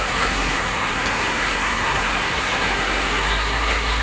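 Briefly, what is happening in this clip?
Terex TLB 740S backhoe loader's diesel engine running, heard from inside the cab as the machine moves. It grows louder.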